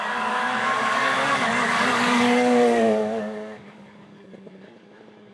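Peugeot 106 rally car's engine running hard at high revs as the car passes at speed, its pitch wavering. The sound falls away quickly about three and a half seconds in as the car drives off.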